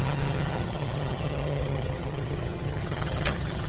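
John Deere 5050D tractor's three-cylinder diesel engine coming down from working speed to an even, pulsing idle as the rotavator is stopped, with a whine falling in pitch as the machinery slows. One sharp click about three and a half seconds in.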